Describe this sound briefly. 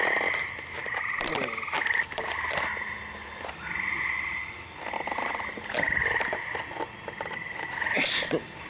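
A chorus of gray treefrogs trilling.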